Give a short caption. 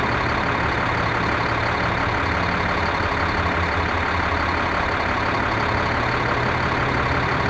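Quadcopter drone's motors and propellers running steadily, a loud unbroken whir with rumbling buffeting low underneath.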